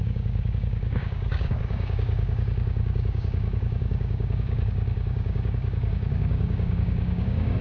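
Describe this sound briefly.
Polaris RZR side-by-side's engine running with a steady low rumble.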